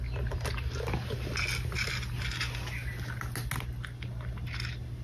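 A cat crunching dry kibble: a run of faint, quick crunches, about two or three a second.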